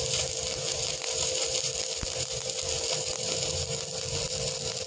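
Stick (MMA) welding arc crackling and sizzling steadily as the electrode burns, powered by a Multipro MMA-120 IGBT inverter welding machine, with a steady hum underneath.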